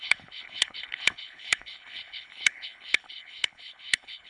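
Handling noise from a body-worn camera swinging with a hiker's walking steps: a sharp click about twice a second, in time with the strides, over a continuous scratchy rustle of clothing rubbing on the microphone.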